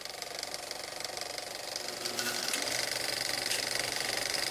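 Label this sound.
machine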